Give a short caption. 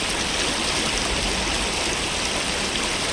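Steady rushing of a flowing stream, an even water noise with no break or change.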